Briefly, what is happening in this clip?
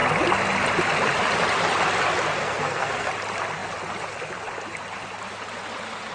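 Small sea waves washing over a sandy shore, a steady hiss of surf that fades out gradually to silence, with a faint low held tone underneath.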